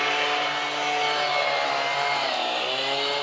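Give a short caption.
An engine running steadily.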